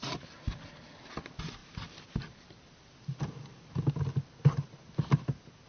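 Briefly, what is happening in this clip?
Typing on a computer keyboard: a few scattered key clicks.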